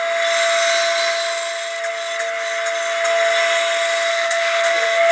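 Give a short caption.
Bandsaw running with a steady high whine while its blade cuts a tight curving path through a block of wood.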